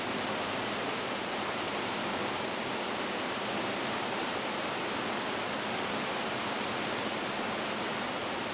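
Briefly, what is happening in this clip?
Steady rush of running water pouring down open water slides, an even hiss that does not change.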